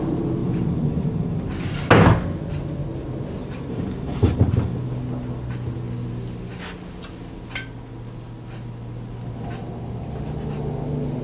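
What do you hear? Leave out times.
Pressing with a clothes iron at an ironing board.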